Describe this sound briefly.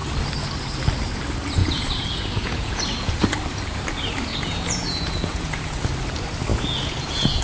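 Small birds chirping in bare woodland.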